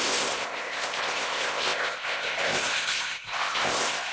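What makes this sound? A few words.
plastic bag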